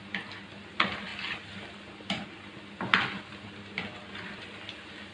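Metal slotted spoon clinking and tapping against the wok at irregular moments, about once a second, while chicken bites are stirred in hot oil, over a faint frying sizzle.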